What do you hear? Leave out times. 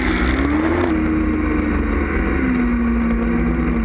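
Yamaha snowmobile engine running under way, its pitch rising and falling again and again as the throttle is worked, over a steady rush of noise.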